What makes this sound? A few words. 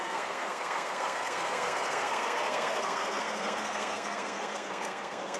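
bus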